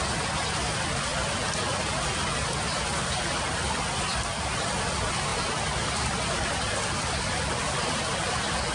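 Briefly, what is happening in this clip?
Steady hiss of rain falling on foliage, with a low rumble underneath.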